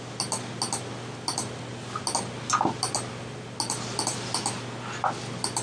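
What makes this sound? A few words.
mouse click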